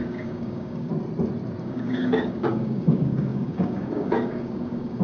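Oil derrick machinery working in a slow, repeating cycle: short squeaks and knocks come round about every four seconds over a steady low hum.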